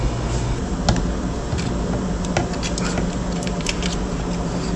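Scattered light clicks and scrapes of gloved hand work with a small tool at a dirt bike's front axle and fork bottom, greasing the axle ends, over a steady low hum.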